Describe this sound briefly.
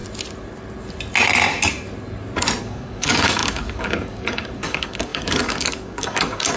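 Plastic pens clattering against one another and against a clear acrylic pen holder as they are picked up and dropped in: irregular clicks and rattles, with several louder clusters.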